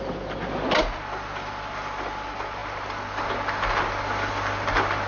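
A brief sharp sound about half a second in, then an upright electric vacuum cleaner running, growing louder toward the end.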